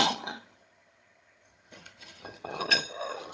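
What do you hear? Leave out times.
Metal clinks, knocks and scraping as a car's steering column is worked loose and pulled out from under the dashboard. The knocks come in irregular bursts.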